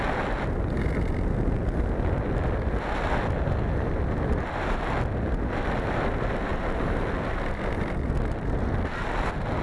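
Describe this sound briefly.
Wind rushing over the microphone of a #18 keyfob camera riding on a flying Easystar RC plane, mixed with the plane's electric motor and propeller. The noise is steady and heavy in the low end, and a higher hiss drops away briefly several times.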